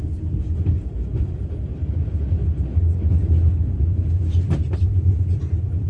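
A 71-623-02 tram running along its tracks, heard from inside the passenger cabin: a steady low rumble from the running gear and motors. Two short sharp clicks sound close together about five seconds in.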